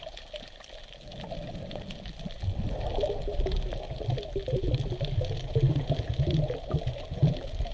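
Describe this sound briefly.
Underwater ambience picked up through a waterproof camera housing.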